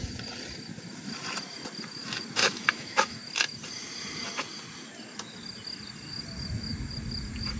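Steady high-pitched buzz of insects in a summer meadow, with a handful of sharp clicks about two and a half to three and a half seconds in and a brief tone at the very start.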